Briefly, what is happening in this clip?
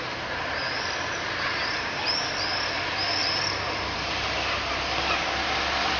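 Steady broad outdoor rumble of distant city and engine noise.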